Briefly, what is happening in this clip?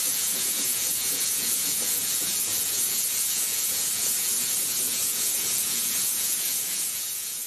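Steam hissing loudly and steadily from the 1892 tank locomotive NSB type 7a no 11 "Ulka".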